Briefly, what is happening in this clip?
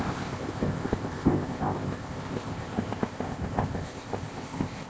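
Rough sea surf breaking and washing over rocks and a concrete tetrapod breakwater, with strong wind buffeting the microphone.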